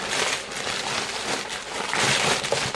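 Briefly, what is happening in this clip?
Plastic poly mailer bag crinkling and rustling as hands rummage in it and pull the contents out.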